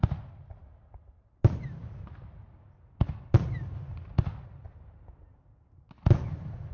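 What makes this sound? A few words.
fireworks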